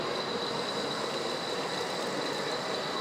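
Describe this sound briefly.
Radio-controlled hydraulic construction models running: a steady high whine of pumps and small motors over a constant hiss.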